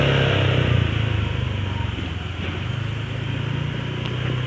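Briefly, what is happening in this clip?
A motor engine hums steadily.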